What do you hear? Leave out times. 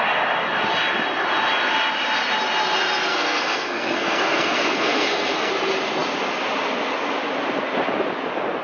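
Twin-engine jet airliners passing low overhead on final approach, gear down. First an Air Transat Airbus A310, its turbofans running with a steady whine that fades away.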